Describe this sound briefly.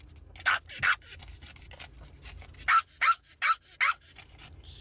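A dog barking and yapping in short sharp calls, two to five at a time, again and again.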